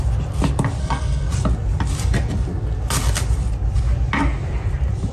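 Kitchen knife cutting apples into big chunks on a wooden cutting board, with irregular sharp knocks as the blade comes down on the board.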